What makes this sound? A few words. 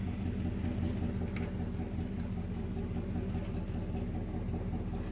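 truck engine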